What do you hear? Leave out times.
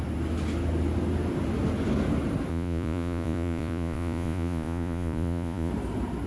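Car engines running: a steady low idle.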